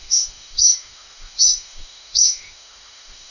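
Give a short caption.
Small bird chirping over and over: short, high chirps, often in quick twos and threes, over a faint steady high hum.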